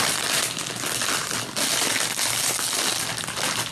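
Bag of Miss Vickie's jalapeño kettle chips crinkling as it is handled and tipped toward the mouth, with a brief pause about halfway.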